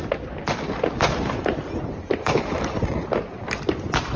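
Fireworks and firecrackers going off: an irregular string of sharp bangs and pops, about three a second.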